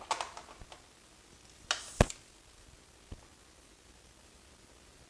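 Mostly quiet room tone, broken about one and a half seconds in by a short scuff that ends in a sharp click, then a softer click about a second later.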